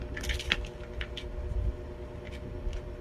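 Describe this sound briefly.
Light scattered taps and clicks of a small kitten scampering and batting a feather wand toy on a wooden floor.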